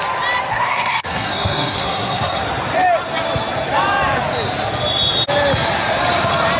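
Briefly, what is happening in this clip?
Indoor volleyball rallies: the ball being served, set and spiked with repeated sharp hits, amid players shouting calls and spectators' voices.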